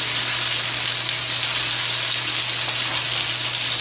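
Breaded chicken and salmon frying in pans on low heat: a steady sizzle with scattered small pops.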